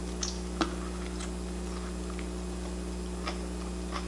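Low steady hum with a few faint, scattered clicks.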